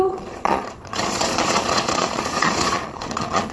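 Crinkling, rustling handling noise with small clicks and clatters, as things are moved about on a table; it starts about a second in and lasts until near the end, heard through a laptop speaker. A brief voice comes at the very start.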